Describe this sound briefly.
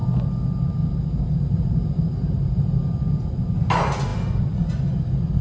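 Steady low rumble of a glassworks' furnaces and extraction ducting.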